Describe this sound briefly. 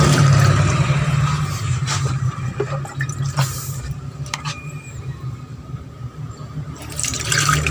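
Water poured from a metal cup into a plastic funnel in the radiator hose, splashing and gurgling as it drains into the engine; several pours.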